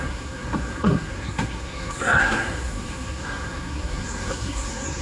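Outdoor garden ambience: a steady low rumble, with a few short bird chirps and a soft knock about a second in.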